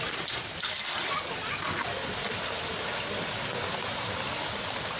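Steady watery hiss of rain and standing floodwater, with a few short splashes in the first two seconds.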